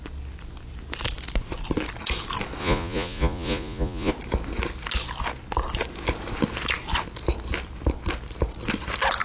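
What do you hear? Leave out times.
Close-up chewing of fried dried seasoned squid (mực trủng khô tẩm).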